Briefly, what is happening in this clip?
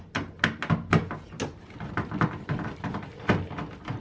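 Phillips screwdriver working screws on a motherboard inside a steel computer case: many small, irregular metallic clicks and rattles.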